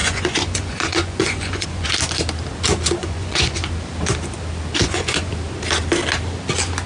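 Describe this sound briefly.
Folded-paper origami pop-it domes snapping in and out under a fingertip.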